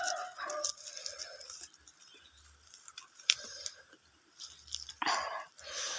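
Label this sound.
rooster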